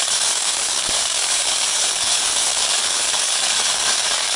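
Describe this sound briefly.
'Amazing' firework fountain by Cutting Edge Fireworks spraying sparks with a loud, steady hiss.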